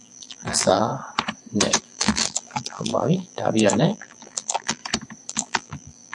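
Computer keyboard and mouse clicks: short separate taps scattered between bursts of talk, with a faint steady high whine underneath.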